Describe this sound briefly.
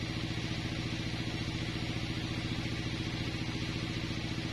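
Band sawmill running steadily, its blade cutting lengthwise through a pine log: a loud, even mechanical drone with a hiss from the cut.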